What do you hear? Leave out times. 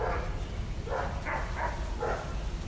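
A dog barking over and over, with short pauses between barks.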